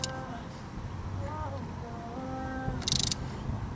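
Socket ratchet clicking in two short bursts, at the start and again about three seconds in, as it tightens a bolt on a new brake caliper.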